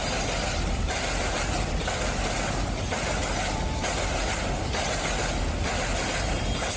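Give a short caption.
Container freight wagons rolling past at close range: a loud, steady rumble and rattle of wheels on rail.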